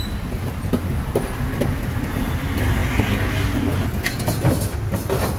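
Steady low rumble of motor traffic on the street, with scattered sharp clinks of metal tongs against lump charcoal in a grill.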